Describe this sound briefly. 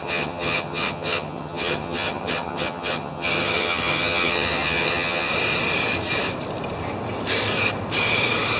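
Aerosol spray paint can spraying: first a run of short, rapid puffs.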